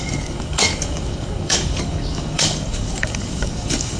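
A blade chopping into an oil palm fruit bunch to cut the palm nuts loose: three sharp chops a little under a second apart, then a lighter one near the end.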